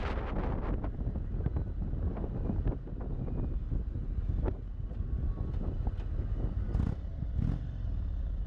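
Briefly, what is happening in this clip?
2022 Indian Springfield Dark Horse's Thunderstroke 116 V-twin running steadily at low road speed, heard from the rider's seat.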